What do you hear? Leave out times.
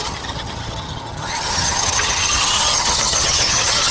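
Electric radio-controlled Tamiya Holiday Buggy driving on hard snow: its motor and tyres make a hissing, scrabbling noise that swells and fades in bursts as it speeds up and slows.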